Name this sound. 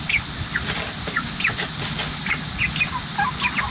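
chicken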